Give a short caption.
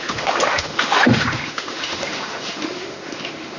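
Water lapping and trickling against a boat hull.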